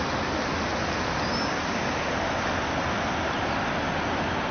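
Steady rush of river water pouring over a whitewater drop in the Truckee River.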